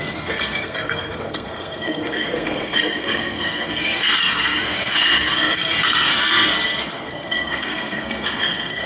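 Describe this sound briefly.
Small bells and other small objects clinked and rattled by hand in an improvised sound performance. The jangling comes in clusters.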